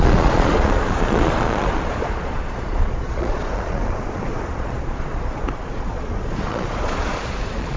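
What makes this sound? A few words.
surf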